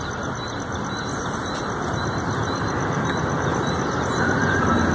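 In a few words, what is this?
vehicle engine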